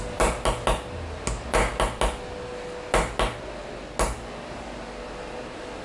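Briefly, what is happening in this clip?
A small hammer tapping a steel chasing punch against a silver cane cap, refining its relief motifs. The taps come in quick runs of three to six with short pauses between, over a faint steady hum.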